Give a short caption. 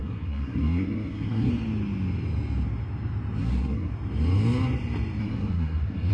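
Car engine revving up and down in a string of short blips, about five rises and falls over a steady low rumble, from the red BMW 3 Series coupe.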